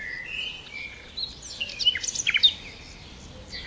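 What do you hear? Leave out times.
Several wild birds singing and calling, with a mix of short chirps and quick trills, over a faint steady background hiss.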